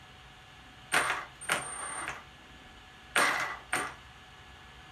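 Lehner 3060/6 brushless motor on an MGM 400A ESC jerking the 1/5-scale car's drivetrain in short stuttering bursts at light throttle, four in two pairs, each starting sharply. This is cogging: the ESC's minimal starting power is set too low.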